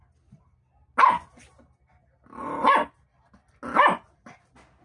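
A young puppy barking three times in short, sharp barks about a second or so apart, while crouched in a play bow.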